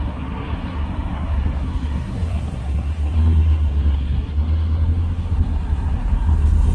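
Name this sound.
rumble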